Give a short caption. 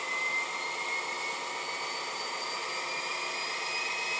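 Sound recording of a DB class 225 (ex-class 218) diesel locomotive with a 2800 hp MTU TB11 engine running under power.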